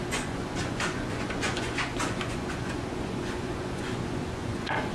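A small paintbrush dabbing paint into the crinkled newspaper of a craft figure: faint scattered ticks and taps, with two sharper clicks just before the end.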